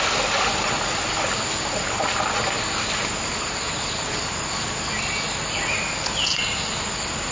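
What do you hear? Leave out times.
Insects chirring in a steady, high, unbroken drone.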